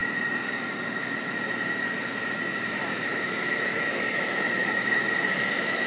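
Jet engines idling and taxiing: a steady high-pitched whine over a rushing roar, slowly getting a little louder.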